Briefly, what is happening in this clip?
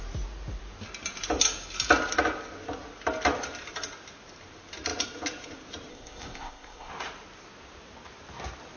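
Handling noise from tail light parts on a wooden bench: scattered clicks, taps and light metallic clatter as the cast aluminium housing, lamp carrier and wires are moved and fitted.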